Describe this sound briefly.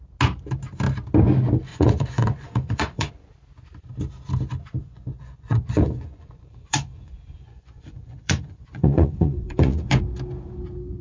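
Bottom cover of a Lenovo ThinkPad T14/P14s Gen 6 laptop being pried loose with a plastic pry tool: a string of sharp clicks and snaps as the cover's clips pop free.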